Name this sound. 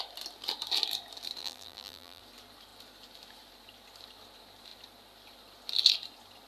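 plastic bag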